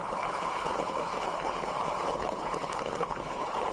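Fat tires of a Voltbike Yukon 750 electric bike rolling downhill on a loose gravel road: a steady rumbling hiss from the tires on the gravel, with a few sharp ticks of stones and rattles.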